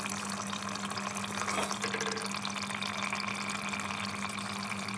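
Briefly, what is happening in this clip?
Beef curry bubbling and simmering in a clay handi pot over a steady low hum, with a few sharp knocks of a wooden spoon against the pot.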